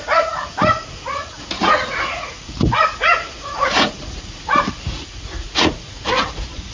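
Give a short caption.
A dog barking in quick, short, repeated yaps, with several sharp knocks as flatbreads are handled on a metal baking tray.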